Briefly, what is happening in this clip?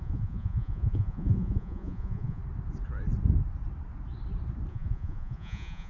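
Wind buffeting the microphone.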